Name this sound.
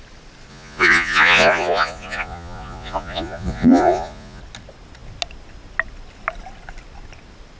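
water splashing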